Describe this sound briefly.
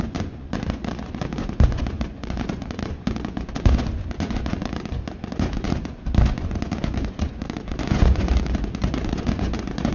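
Aerial fireworks display.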